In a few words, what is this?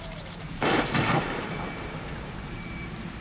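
firework rocket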